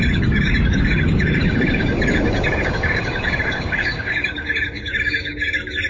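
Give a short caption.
Bird chirping.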